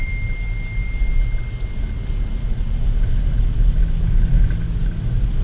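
Low, steady rumble inside the cabin of a 2013 Audi A3 2.0 TDI, a four-cylinder turbodiesel, driving on snow: engine and road noise. Right at the start a single high ding sounds and rings out for about three seconds.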